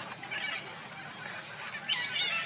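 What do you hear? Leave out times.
Long-tailed macaques giving several short high-pitched squeals during rough play-biting.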